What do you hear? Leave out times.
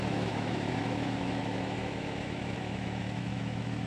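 Ogawa XT600 self-propelled flail mower's 420cc, 15 hp single-cylinder OHV engine running steadily as the mower mulches brush.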